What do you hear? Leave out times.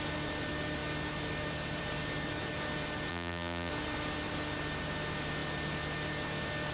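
Steady electrical hum over an even hiss.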